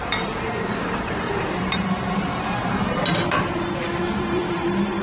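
Metal parts of a sewing-machine clutch motor's clutch housing clinking and clicking as they are handled and worked with a metal hand tool: a few sharp clicks, the loudest pair a little past three seconds in.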